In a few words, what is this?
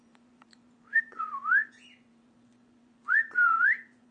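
whistling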